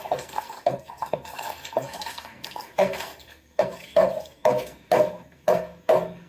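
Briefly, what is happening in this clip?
Canned sweet corn and its liquid poured into a blender jar, splashing and pattering.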